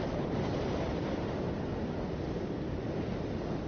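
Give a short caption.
Ocean surf: a steady rush of breaking waves.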